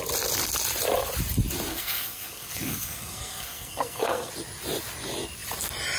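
Cattle close by making a few short, low sounds, with a soft thud about one and a half seconds in.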